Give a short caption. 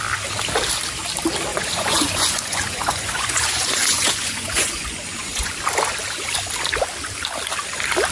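Shallow stream water sloshing and trickling, with irregular splashes and knocks as stones and mud are shifted by hand to dam the stream.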